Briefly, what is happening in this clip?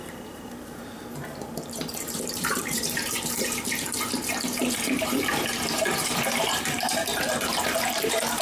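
Vinegar poured from a plastic jug into a stainless steel saucepan.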